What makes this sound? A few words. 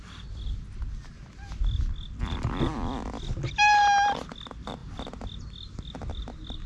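cat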